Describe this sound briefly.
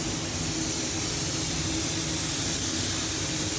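Compressed-air paint spray gun hissing steadily over a steady hum of the spray booth.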